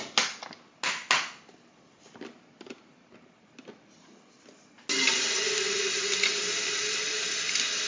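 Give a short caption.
Hard plastic lunch-box parts clicking and knocking as the boxes are closed, stacked and lidded.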